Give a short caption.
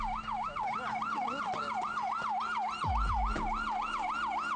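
Emergency vehicle siren in a fast yelp.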